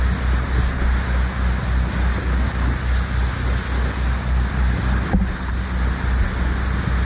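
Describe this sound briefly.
Rushing, splashing water of a boat's bow wave, heard close to a bow-mounted action camera, with a steady low drone underneath.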